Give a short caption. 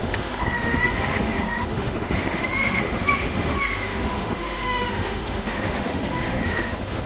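A train on the rail line.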